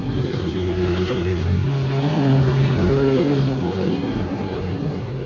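An engine passing close by, growing louder to a peak about two and a half seconds in and then fading away.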